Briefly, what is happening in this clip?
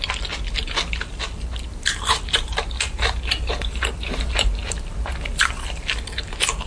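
Close-miked eating.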